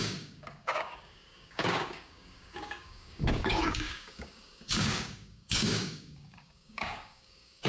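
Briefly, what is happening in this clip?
Homemade wall-mounted pneumatic can crusher being cycled over and over with its momentary air valve.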